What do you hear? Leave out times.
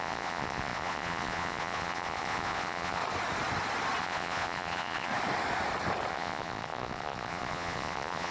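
Surf breaking offshore and washing up the sand at the shoreline, a steady rush of water noise, with some wind on the microphone.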